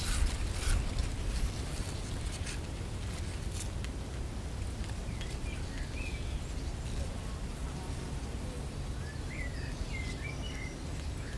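Gusty wind buffeting the microphone with a heavy low rumble, while the slats of a louvred vent cover clatter in quick clicks during the first few seconds. A bird chirps a few times in the second half.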